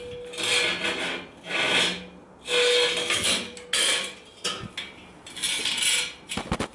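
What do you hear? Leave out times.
White rubber mallet knocking a steel side beam down into the slots of a boltless shelving upright: repeated blows in bursts of several strikes, seating the beam in its slots.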